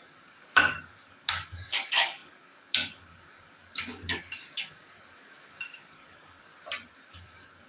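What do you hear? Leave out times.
Dough being rolled out with a wooden rolling pin on a stone countertop.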